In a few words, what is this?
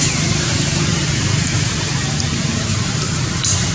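ambient noise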